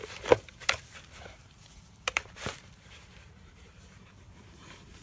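A large dog biting and chewing on a plastic plant pot: a handful of sharp crunches and cracks in two short clusters, the loudest about half a second in, then a second cluster a little after two seconds.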